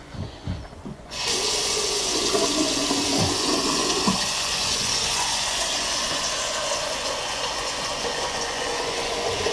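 A few soft knocks, then about a second and a half in an IKEA OLSKÄR single-lever faucet is turned on. A steady stream of water runs from it and splashes into the white ceramic TÄLLEVIKEN sink basin.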